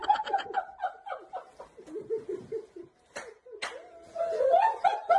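Person laughing hard in repeated bursts, with two sharp clicks a little past halfway.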